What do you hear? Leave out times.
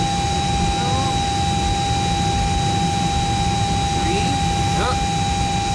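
Steady, loud machinery drone inside an Airbus A320's avionics compartment: a heavy low rumble with two steady whining tones, one mid-pitched and one high.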